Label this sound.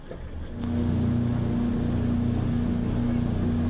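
boat engine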